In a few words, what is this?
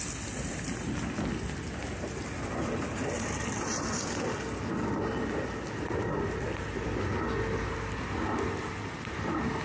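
passenger train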